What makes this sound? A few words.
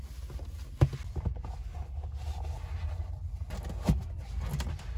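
handling noises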